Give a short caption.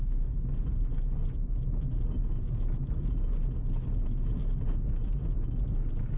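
Steady low rumble of a car's engine and tyres heard inside the cabin, with the tyres running over cobblestone paving and a fine clatter of small clicks throughout.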